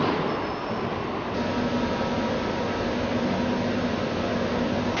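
Steady factory machinery noise, changing abruptly about one and a half seconds in and again near the end, with a faint low hum in between.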